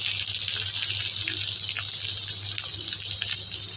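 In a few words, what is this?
wok frying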